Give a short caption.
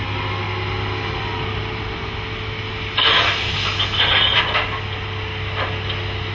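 Diesel engine of a SENNEBOGEN 650 HD crawler crane running with a steady drone.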